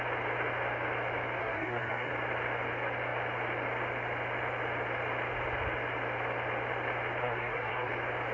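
Steady hiss of band noise from an Icom IC-R30 receiver in lower-sideband mode on the 11-metre CB band, with no station transmitting.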